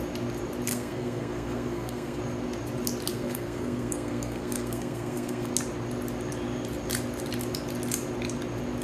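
Scattered light clicks and taps from small cured resin pendants being handled and turned in the fingers, over a steady low hum.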